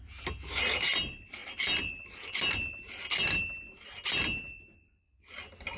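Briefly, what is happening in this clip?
Homemade slide hammer being worked to pull a staked U-joint bearing cap out of a Subaru tailshaft yoke held in a vise.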